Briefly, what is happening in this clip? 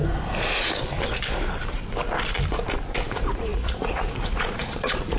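Spaghetti slurped up and chewed close to a lapel microphone.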